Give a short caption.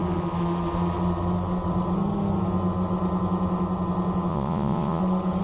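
Blade 350 QX3 quadcopter's electric motors and propellers humming steadily in flight, recorded from the camera on board; the pitch wavers briefly several times as the motors change speed.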